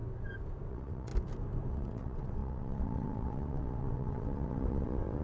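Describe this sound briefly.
Porsche Cayman S's flat-six at full throttle, heard from inside the cabin, its note climbing through the revs again and again as it runs up through the gears.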